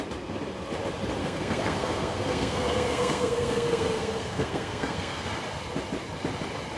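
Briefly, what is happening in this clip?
Hankyu electric train running along the platform.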